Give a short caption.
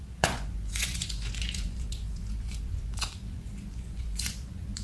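Plastic zip-lock bag crinkling and crackling as it is squeezed and crumpled in the hands to empty its slime out, in irregular sharp crackles.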